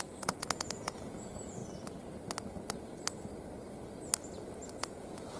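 Wood fire crackling in a Swedish fire torch of upright log sections, kindling burning between them: irregular sharp pops and snaps, one louder pop about four seconds in.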